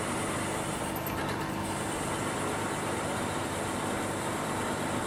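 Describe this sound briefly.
A quarter-inch drill bit cutting into a cast rocker arm on a milling machine, over the machine's steady motor hum.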